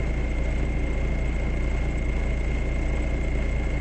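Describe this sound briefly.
A vehicle's engine running steadily, heard from inside the cab: a loud, even low drone with a thin, steady high-pitched whine on top.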